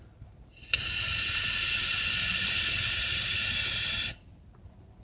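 A vape draw on a Kanger Subtank atomizer with a nickel (Ni200) coil: a steady hiss of air and the firing coil for about three and a half seconds, starting about half a second in and cutting off suddenly.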